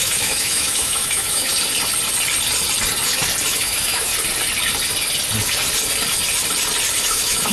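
Steady chorus of insects chirping, a continuous high-pitched trill with a faint hiss under it.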